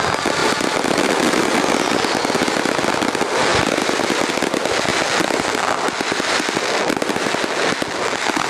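Aerial fireworks in a finale barrage: shell bursts go off in rapid, overlapping bangs over continuous crackling, with no break.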